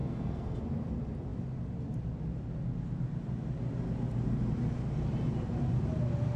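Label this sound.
traffic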